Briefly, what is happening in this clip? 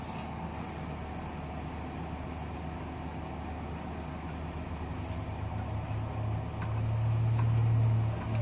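Asphalt paver's engine running steadily while it lays bitumen, with a few faint clicks and scrapes from shovels.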